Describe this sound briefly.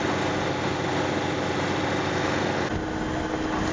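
A sailboat's inboard engine running steadily under way, a constant hum.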